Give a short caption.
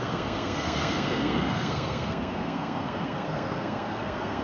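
Jet engine noise from a UPS wide-body twinjet freighter climbing out on takeoff power.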